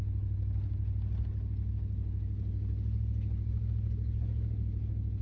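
Steady low rumble of a 1996 GMC Sierra K1500 pickup cruising along a dirt trail, heard from inside the cab, holding an even pitch and level. The sound cuts out abruptly for a split second near the end.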